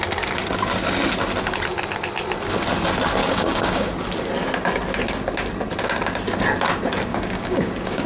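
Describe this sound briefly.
Fingernails scratching and picking at the cellophane shrink-wrap on a plastic CD jewel case, with irregular clicks and crinkles of the wrap and case.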